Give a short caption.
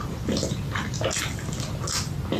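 Crunchy bites and chewing of a crisp fried grated-potato and minced-meat bake, with a fork clicking on a ceramic plate.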